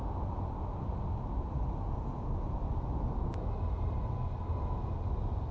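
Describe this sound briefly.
A steady low rumble of outdoor background noise with no speech.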